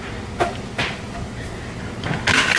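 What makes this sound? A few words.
water tap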